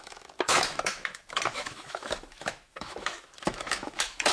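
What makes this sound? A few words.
plastic packaging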